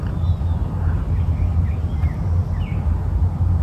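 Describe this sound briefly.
Birds chirping outdoors: scattered short chirps.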